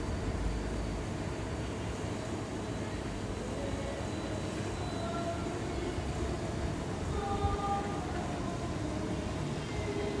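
Steady low rumble of a large room while a congregation gets to its feet, with a few faint held notes in the second half.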